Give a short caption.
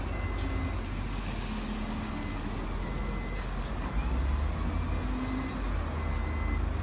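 Heavy construction machine's diesel engine running under load while a reversing alarm beeps in an even on-off pattern, with scattered knocks and clanks.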